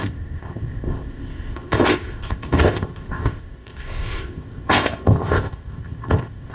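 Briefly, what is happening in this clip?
Axial SCX10 III Gladiator RC crawler being handled: picked up, tipped over and set back down, giving a series of irregular knocks and clicks.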